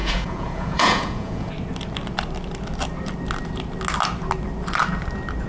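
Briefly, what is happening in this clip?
Ground beef handled in a glass mixing bowl: scattered clicks and small knocks.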